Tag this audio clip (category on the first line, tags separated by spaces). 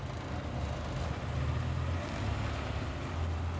Sound effects > Vehicles
bus transportation vehicle